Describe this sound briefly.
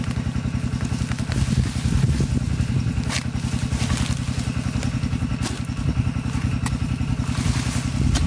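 A small engine running steadily close by, with an even, rapid beat, and a few sharp clicks or knocks over it.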